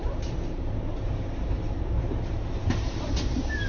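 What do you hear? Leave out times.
Scania N280UD compressed-biogas double-decker bus idling at a stop, a steady low rumble and hum, with a few light knocks and clicks.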